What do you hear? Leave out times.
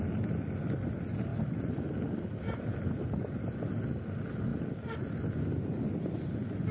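Wind buffeting the microphone of a camera on a bicycle coasting down a mountain road: a steady, loud, low rush.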